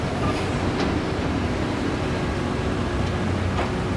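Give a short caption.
Diesel engines of tracked hydraulic excavators running steadily under load as they dig soil and load a ten-wheel dump truck, with a few sharp knocks.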